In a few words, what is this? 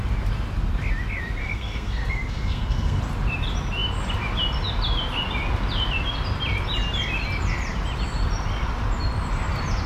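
bird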